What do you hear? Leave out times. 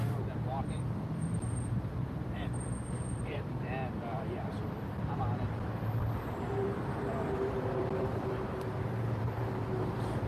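Dense multi-lane freeway traffic: a steady rush of tyres and engines from many passing cars.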